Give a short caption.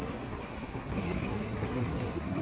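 Strong wind buffeting the microphone in gusts, over the steady wash of sea surf.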